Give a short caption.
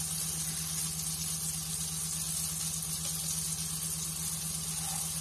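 Chicken shami kababs shallow-frying in a few tablespoons of hot oil in a nonstick frying pan: a steady sizzle.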